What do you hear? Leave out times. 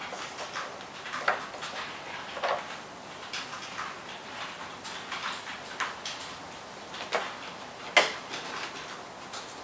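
Scattered light clicks and ticks at uneven intervals over a faint hiss, a few of them sharper and louder.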